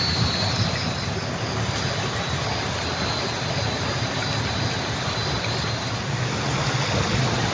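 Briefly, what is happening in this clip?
A shallow rocky river flowing and trickling steadily over stones, with a high, pulsing chirr that comes and goes on top.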